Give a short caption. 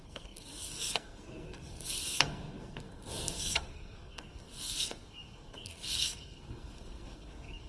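A Massey Ferguson 1734 round baler's steel twine knife is rubbed back and forth on abrasive paper on a steel bench.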